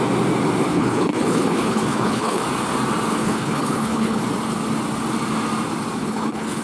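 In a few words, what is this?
bus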